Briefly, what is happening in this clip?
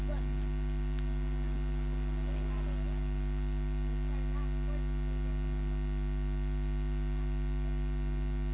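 Steady electrical mains hum: a low buzz with a stack of its overtones, holding at an even level.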